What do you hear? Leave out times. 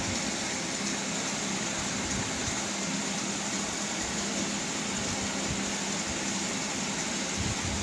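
A steady low mechanical hum over an even hiss, the sound of a fan or motor running, with a couple of faint soft knocks.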